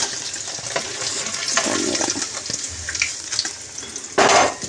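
Hot mustard oil sizzling faintly in a steel kadai as lightly fried paneer is lifted out with a slotted spoon, with small scrapes and ticks of the spoon. A brief loud clatter about four and a half seconds in.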